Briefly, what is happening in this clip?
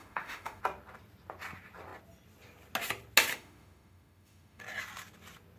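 A putty knife scraping and tapping as it presses and smooths gypsum joint compound into a cornice corner joint, in short, irregular strokes.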